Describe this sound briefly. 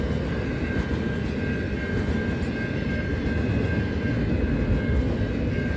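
Container wagons of a long freight train rolling past close by: a continuous rumble of wheels on rail with clickety-clack.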